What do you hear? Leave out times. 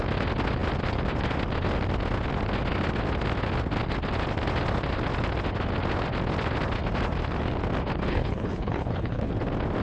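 Steady rumble of wind buffeting the microphone, mixed with a trike's engine and road noise while riding along at speed.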